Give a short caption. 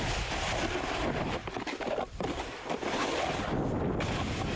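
Wind buffeting the microphone while a snowboard carves over hard, packed snow, its base and edges scraping steadily.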